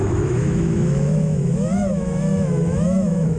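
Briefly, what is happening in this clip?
An FPV racing quadcopter's brushless motors and propellers are whining, the pitch rising and falling with every throttle change as it flies low and fast. It is heard from the drone's onboard camera, with wind rush.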